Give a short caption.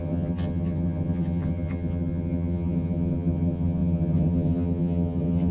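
Cabin noise of an Airbus A320 taxiing, heard from inside at a window seat: the jet engines give a steady low rumble at taxi power.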